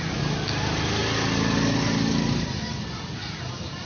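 A motor vehicle's engine humming steadily, swelling about two seconds in and then fading away, as if passing by.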